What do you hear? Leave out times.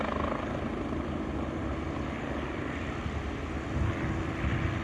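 Agusta A109E Power twin-turbine helicopter taxiing on the ground with its rotors turning.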